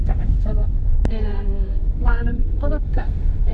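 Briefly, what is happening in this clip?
Steady low rumble of a Toyota car's engine and tyres heard inside the cabin while it is being driven, with a voice speaking over it for most of the time.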